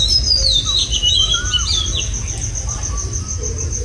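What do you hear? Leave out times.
Outdoor garden ambience.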